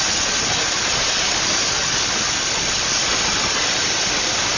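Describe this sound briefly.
Dyson hair dryer blowing: a steady, airy hiss with a faint steady whine from its motor.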